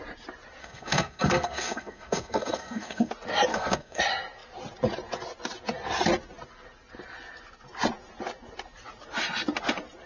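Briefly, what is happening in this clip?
Car battery being lowered into its tray and shifted into place by hand: sharp knocks and clunks of the case against the tray and surrounding metal, with softer scraping and rustling between.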